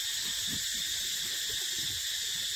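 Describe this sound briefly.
A knife scraping the scales off a water snake's skin against a bamboo log.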